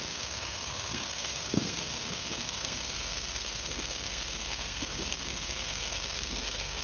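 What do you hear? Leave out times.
Topgun TG7033 Neon Morning Glory handheld sparkler stick burning with a steady high hiss as it throws sparks.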